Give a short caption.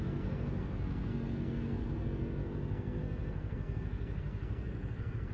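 Rusi Cyclone 400S motorcycle engine running while ridden, its note rising and falling with the throttle.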